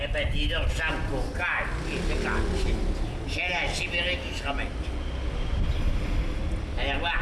COUCOU LES NAUFRAGES ! papi cambouis - papi cambouis
COUCOU LES NAUFRAGES !
Toulouse, France, 30 May, ~19:00